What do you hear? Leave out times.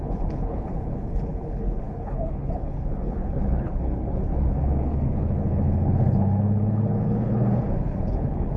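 A 1969 Ford Aero Willys driving, heard from inside the cabin: its inline-six engine runs steadily under road noise.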